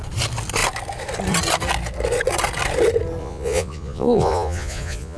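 A hand digging in a muddy tide pool: muddy water sloshing and trickling, with sharp clacks and scrapes of stones and pebbles being knocked together and pulled out of the hole.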